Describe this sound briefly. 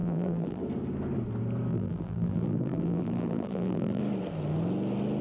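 Ford F-150 Raptor R's 700 hp supercharged 5.2-litre Predator V8 working under load as the truck climbs rocks in two-wheel drive with the rear differential open. The exhaust is likely in its loud Baja setting.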